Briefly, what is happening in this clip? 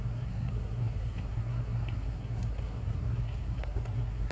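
Car cabin sound of a stopped, idling car: a steady low engine and traffic rumble.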